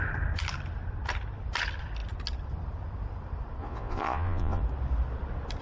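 The echo of a Werndl rifle shot fades away, then a series of sharp metallic clicks and knocks comes as the rifle's rotating breech block is worked and a fresh 11.15x58R cartridge is taken from the box and loaded. The loudest knock is about four seconds in, with a small cluster of clicks near the end.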